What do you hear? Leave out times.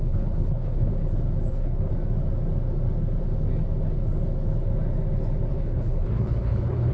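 Inside a Volvo B9TL double-decker bus on the move: steady engine and road rumble.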